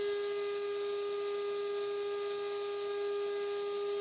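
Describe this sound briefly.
Vacuum cleaner running with a steady whine and rush of air as its hose sucks lint and debris out of a dryer drum.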